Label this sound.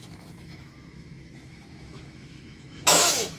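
civet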